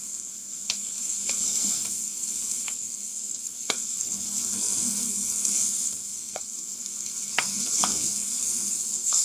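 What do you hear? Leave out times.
Raw hamburger patties sizzling in a hot cast-iron skillet, a steady hiss. About eight sharp slaps are scattered through it as more ground beef is patted flat by hand.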